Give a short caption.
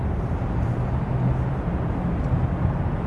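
Steady outdoor rumble of vehicle noise.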